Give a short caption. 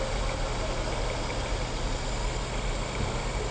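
Food processor running with its blade attachment, a faint steady whir, grinding pumpkin seeds and dates while melted cocoa butter is poured in.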